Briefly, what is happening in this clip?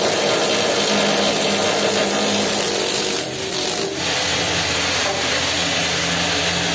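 Ship's machinery running: a loud, steady mechanical drone with a low hum.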